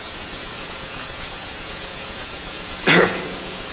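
Steady hiss of an old lecture recording between sentences, broken about three seconds in by one brief, loud vocal sound.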